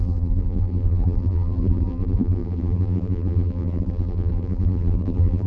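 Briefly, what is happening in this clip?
Steady low rumble of a car's engine and tyres on a wet road, heard from inside the cabin while driving.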